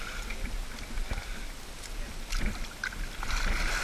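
Shallow water splashing and sloshing as a hooked bull shark thrashes against the angler's hands and arm, with a few sharper splashes in the second half.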